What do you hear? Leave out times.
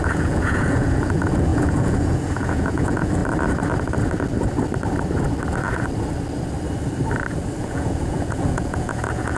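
Motorcycle on the move, heard from a bike-mounted camera: a steady engine and road rumble mixed with wind noise.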